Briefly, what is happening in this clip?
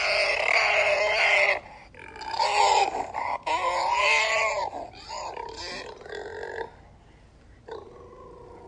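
Pigs grunting and squealing.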